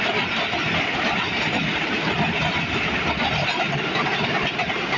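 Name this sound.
passenger train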